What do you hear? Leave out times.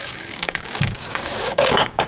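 Parts of a homemade Rube Goldberg machine knocking and clicking in turn.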